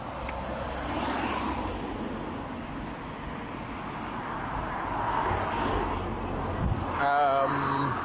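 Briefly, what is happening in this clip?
Outdoor road-traffic noise.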